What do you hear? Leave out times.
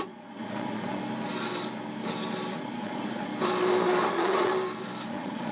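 Electric wood lathe running, with a hand-held turning tool cutting a spinning cherry-wood handle blank.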